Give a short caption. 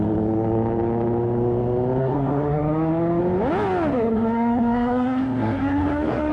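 Inline-four sport motorcycle engine pulling hard under acceleration, its pitch climbing steadily.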